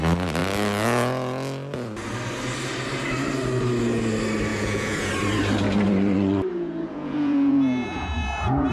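Rally car engines revving hard, the pitch climbing through each gear and dropping back at the shifts. The sound breaks off suddenly twice, about one and a half seconds in and again near the end, as a different car takes over.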